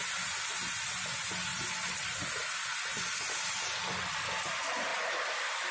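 Steady hiss of running popcorn-line machinery, with caramel-coated popcorn tumbling and knocking in a rotating drum. The knocking fades about four seconds in as the hiss grows fuller.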